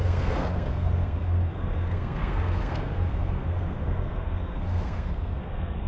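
Small waves washing in over wet sand, three soft swishes a couple of seconds apart, over a steady low rumble.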